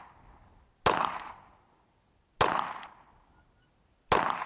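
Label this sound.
pistol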